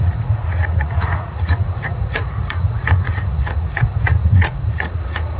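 Suppressor being screwed by hand onto a rifle barrel's muzzle threads: a steady run of light clicks, about two to three a second.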